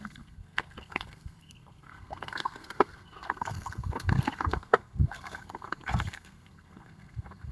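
Muddy water splashing and sloshing as hands dig and grope through shallow mud, with irregular wet squelches and splashes, busiest in the middle and quieter near the end.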